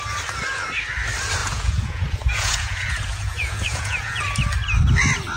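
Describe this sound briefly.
Birds calling outdoors: many short calls.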